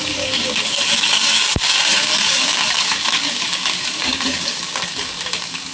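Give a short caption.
Ginger-garlic paste sizzling in a little oil in a stainless steel kadhai while a steel spatula stirs it, scraping and clicking against the pan.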